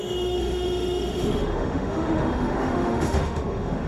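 Interior sound of a Tatra T3M tram standing with its doors open: a steady hum of several tones from the tram's electrical equipment that stops about one and a half seconds in, then a steady low rumble.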